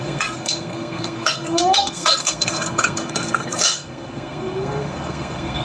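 Steel surgical instruments, forceps and scissors, clinking against a stainless steel bowl: a run of sharp metallic clicks over about three and a half seconds, ending in a louder clank about three and a half seconds in.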